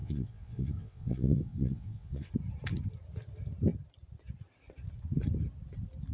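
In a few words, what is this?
handling noise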